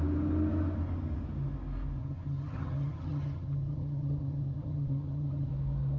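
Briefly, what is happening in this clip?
Dutch barge's diesel engine running at low speed.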